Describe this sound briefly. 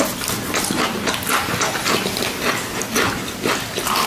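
A person chewing a mouthful of tteokbokki rice cake.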